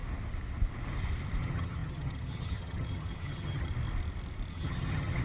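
Wind buffeting the microphone of a camera mounted on a kayak at sea: a steady low rumble that rises and falls in gusts, with a couple of brief bumps.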